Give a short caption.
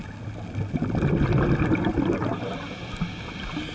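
Scuba diver breathing through a regulator underwater.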